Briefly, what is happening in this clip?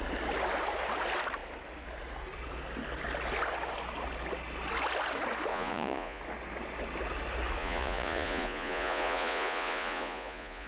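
Ocean surf.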